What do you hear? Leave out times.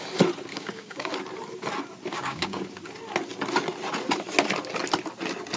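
Toy packaging being opened by hand: plastic and cardboard crinkling and tearing, with irregular clicks and knocks.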